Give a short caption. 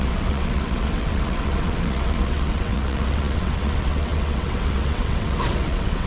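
Fujikyuko Line electric train running, a steady rumble of wheels and motors heard from inside the car.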